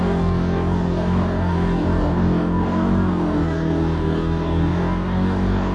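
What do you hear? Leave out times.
ATV engine running under way.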